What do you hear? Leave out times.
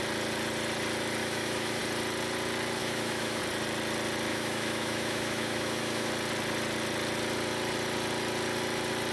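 Old 11 HP Briggs & Stratton gas engine running at a steady speed, belted to an antique log splitter.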